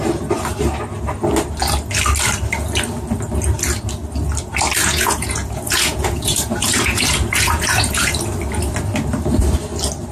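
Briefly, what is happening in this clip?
Shallow bathwater splashing and sloshing irregularly as a hairless cat wades and paws through it.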